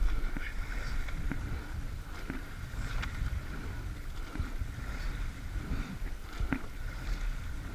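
Sweep-oar rowing boat under way at steady rowing: water washing along the hull and at the blades, with wind on the microphone, broken by a few sharp knocks of the oars working in their gates, the clearest about three and six and a half seconds in.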